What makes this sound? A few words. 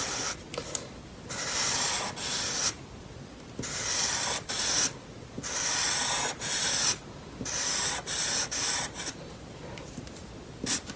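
marker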